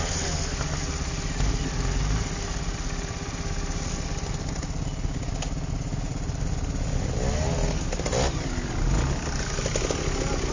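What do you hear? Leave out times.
Trials motorcycle engine running at low revs, the throttle opened and closed as the bike works over rocks.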